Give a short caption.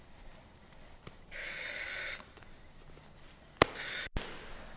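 Firefighter breathing on an SCBA.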